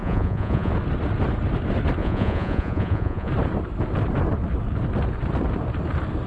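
Wind buffeting the microphone of a camera on a moving mountain bike, a steady low rumble with no break, mixed with the bike's movement on the asphalt road.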